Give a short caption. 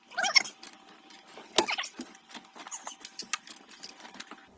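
Irregular clicking, rattling and rustling of hands working stereo wiring loose from under glued-down car carpet.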